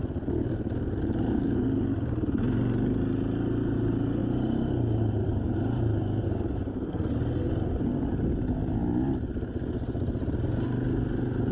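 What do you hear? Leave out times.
Off-road dirt bike engine running steadily at low to moderate revs, the throttle easing on and off in small swells as the bike rides a twisty trail.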